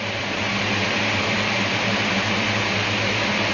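Steady room noise: an even electric motor hum with a hiss, like a running fan, rising a little just after the start and then holding level.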